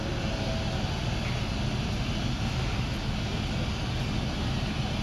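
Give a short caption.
Docked car ferry's machinery running with a steady low drone.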